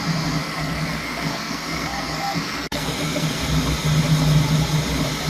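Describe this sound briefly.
Bambu Lab P1S 3D printer running mid-print: a steady fan hiss with a low motor hum that swells and fades as the toolhead moves.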